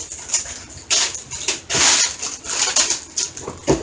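Plastic packaging rustling and crinkling as it is handled, in short scattered bursts with quiet gaps between them.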